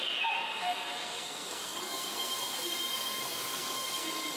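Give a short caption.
Keihan 13000-series electric commuter train pulling away from the platform.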